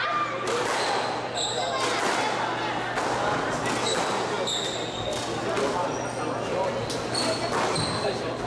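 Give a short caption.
A squash ball being hit back and forth in a rally: sharp racket strikes and thuds of the ball off the court walls, echoing in the hall, with short high squeaks of sports shoes on the wooden floor.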